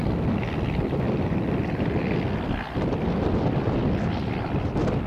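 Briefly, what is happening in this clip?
Cessna 140's single propeller engine running as the plane rolls along the runway and away, with heavy wind buffeting on the microphone.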